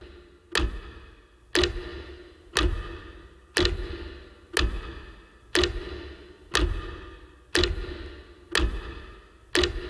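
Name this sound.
metronome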